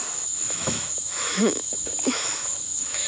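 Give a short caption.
Steady high-pitched trill of crickets, with a few thumps and knocks from a climber's hands and feet on a plywood climbing wall.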